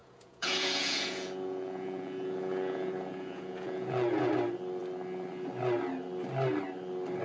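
SaberSD sound module playing lightsaber effects through its speaker: a bright ignition burst about half a second in, then a steady buzzing hum. In the second half, four swing sounds bend the hum's pitch as the board is waved, triggered by its motion sensor.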